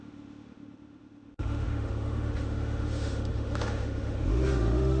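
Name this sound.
motorcycle engine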